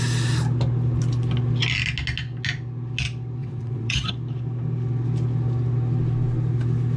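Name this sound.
faucet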